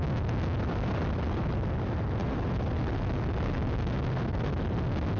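Strong wind buffeting the microphone: a loud, steady rushing noise heaviest in the low end.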